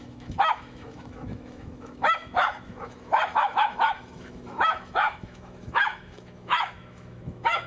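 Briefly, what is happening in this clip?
Dog barking: repeated short, sharp barks at irregular intervals, some coming in quick runs of three or four, with brief pauses between.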